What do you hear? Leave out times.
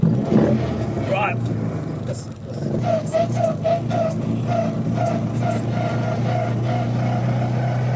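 Classic Mini's A-series four-cylinder engine running steadily under way, heard from inside the cabin.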